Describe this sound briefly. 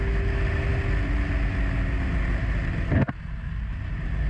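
Motorcycle engine running at road speed with wind rush.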